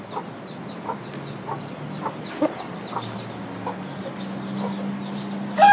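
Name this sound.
rooster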